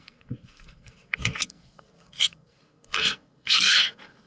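Handling noise from a small handheld P-SB7 spirit box being picked up and set down: a few scattered clicks and short rustling scrapes, the loudest and longest just before the four-second mark.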